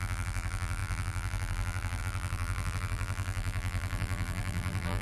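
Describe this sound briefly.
Kawasaki Versys motorcycle engine running at idle, with a steady, even pulsing beat.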